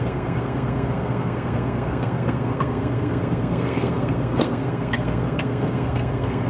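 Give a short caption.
Scattered small clinks and clicks of a spoon against a stainless-steel rice bowl as someone eats, over a steady machine hum.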